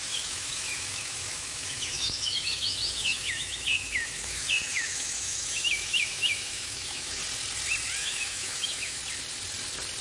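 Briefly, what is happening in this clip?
Small birds chirping in repeated bursts of short calls over a steady sizzle of food frying in oil.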